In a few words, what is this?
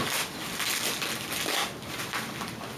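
bubble wrap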